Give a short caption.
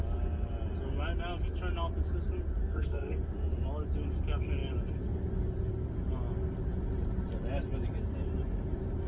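Steady low drone of a semi truck's cab while driving, engine and road noise running evenly, with faint talk over it.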